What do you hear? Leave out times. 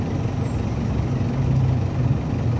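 Isuzu Crosswind's engine idling steadily, a low rumble that swells and eases slightly.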